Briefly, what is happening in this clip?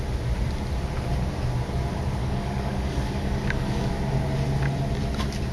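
Steady low rumble.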